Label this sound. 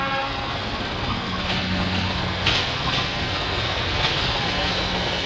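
locomotive horn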